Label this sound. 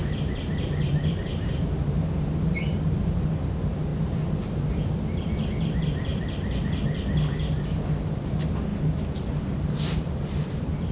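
bird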